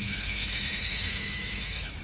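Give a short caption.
Type 150 servo feed unit's electric motor and gearing running briefly.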